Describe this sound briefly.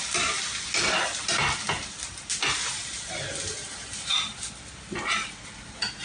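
Oladyi batter frying in plenty of hot oil in a frying pan.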